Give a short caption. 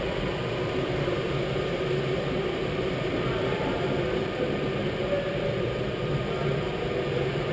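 Steady mechanical din of a large indoor kart-racing hall, even in level throughout, with faint voices in the background.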